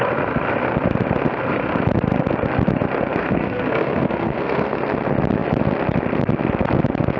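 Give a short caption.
Dirt bike engines running under way on a trail, heard from an on-bike camera, with heavy wind buffeting and crackling on the microphone.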